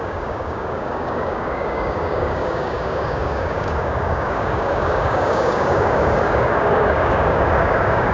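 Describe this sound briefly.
Boeing 767-300ER airliner on final approach, its jet engine noise a steady rush that grows louder as it comes closer.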